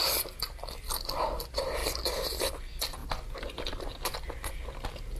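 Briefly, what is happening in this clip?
A person biting into and chewing a soy-glazed teriyaki chicken leg, with many quick, irregular wet clicks of mouth and meat.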